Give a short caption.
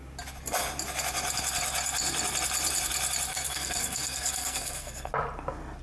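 Dry, crunchy wai wai noodles with chopped onion and tomato being tossed in a stainless steel bowl.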